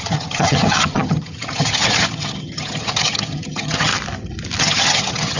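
Plastic wrapping crinkling and cardboard packaging rustling as hands unpack a new clutch disc from its box, an irregular crackle throughout.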